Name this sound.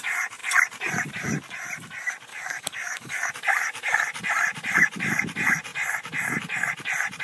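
dog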